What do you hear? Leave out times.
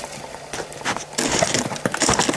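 Thin plastic strands and excess material being torn and snapped by hand off a freshly 3D-printed gear: a crackle of small snaps and clicks coming in several short runs.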